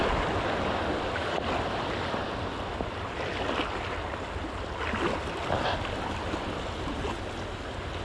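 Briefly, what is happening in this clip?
Small sea waves washing and splashing over shoreline rocks.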